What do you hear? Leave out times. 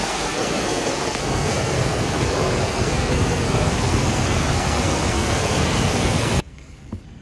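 Category 4 hurricane wind and driving rain rushing steadily and loudly.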